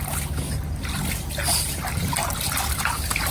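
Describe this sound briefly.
Water trickling and dripping from a cupped hand into a shallow inflatable paddling pool.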